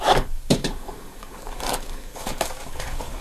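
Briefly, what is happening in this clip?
Clear plastic shrink wrap being torn and crinkled off a sealed trading-card hobby box, in several short rips and rustles.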